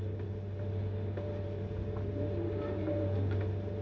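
A steady low hum with faint held tones above it, and no clear events.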